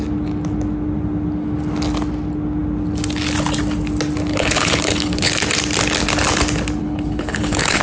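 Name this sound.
paper packet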